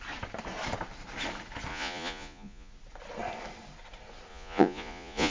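A paper dust jacket rustling and a softcover book being handled as the jacket is wrapped around it, with scattered small clicks and a couple of sharper taps near the end.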